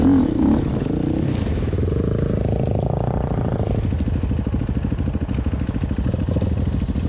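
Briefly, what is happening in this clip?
Motorcycle engine running while under way, its pitch rising and falling several times with the throttle.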